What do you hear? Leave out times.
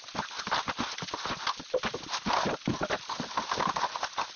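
Scraping of a long straightedge drawn over wet cement plaster, with irregular knocks and clatters of the tool and of footsteps on the scaffold boards.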